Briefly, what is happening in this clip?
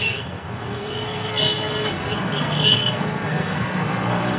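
Steady low background rumble, with a few short, high toots now and then.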